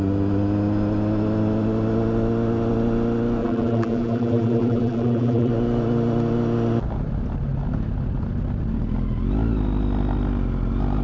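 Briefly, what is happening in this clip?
Kawasaki Z800's inline-four engine heard while riding.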